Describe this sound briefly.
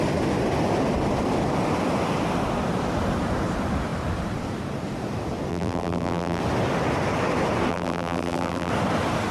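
Ocean surf.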